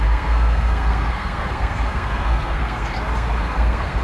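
Wind rumbling on the microphone over a steady outdoor background hiss, with a few faint bird chirps in the middle.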